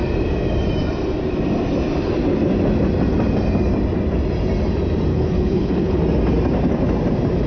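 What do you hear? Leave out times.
Freight train of covered hopper cars rolling past at speed: a steady, loud rumble of steel wheels on rail with a regular clickety-clack.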